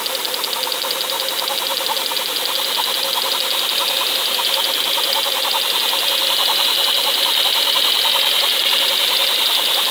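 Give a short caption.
Underwater sound picked up by a GoFish Cam towed through the water behind a swimbait: a steady mechanical hum with rapid, even ticking.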